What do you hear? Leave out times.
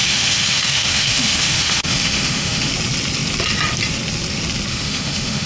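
Butter and garlic sizzling hard in a hot cast-iron skillet around a tomahawk steak as it is basted with a spoon.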